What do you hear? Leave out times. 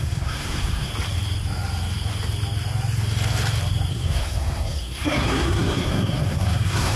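A sleeping baby Asian elephant breathing, with a few brief rustles. Steady chirping of night insects such as crickets runs behind.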